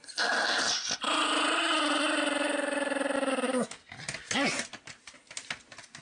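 A Pomeranian growling in drawn-out, pitched grumbles: a short one, then a long one lasting nearly three seconds, and a brief one about a second after that.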